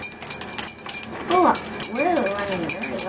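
A plastic zipper storage bag crinkles and rustles in quick small crackles as a child's hands dig deli meat out of it.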